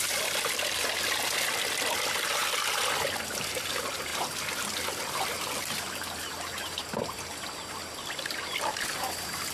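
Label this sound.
chicken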